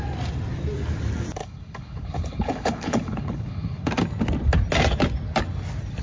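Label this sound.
rooster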